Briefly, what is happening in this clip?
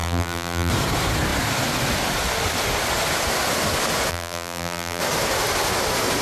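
Steady rush of water and wind from a pontoon boat running under ePropulsion X-40 electric outboard power.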